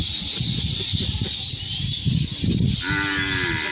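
Cattle lowing: low rumbling sounds, then a clear, held moo near the end that drops slightly in pitch as it stops, over a steady high hiss.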